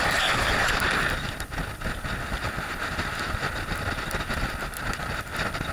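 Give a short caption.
Wind buffeting a body-worn action camera's microphone, with rustling and small knocks as the camera moves on the climber.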